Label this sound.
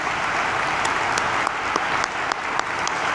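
audience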